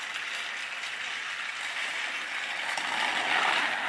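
Two battery-powered TrackMaster toy engines running on plastic track: a steady whir and rattle of small motors and gears that grows louder about three seconds in.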